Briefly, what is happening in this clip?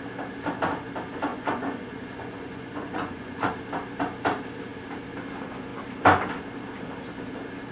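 Scattered light plastic clicks and knocks from the toys on a baby walker's tray being handled.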